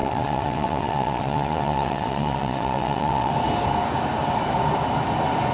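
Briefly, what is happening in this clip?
Siemens C651 metro train's traction motors whining as it accelerates out of a station, the pitch rising slowly and steadily, over the low rumble of the wheels on the track, heard from inside the car.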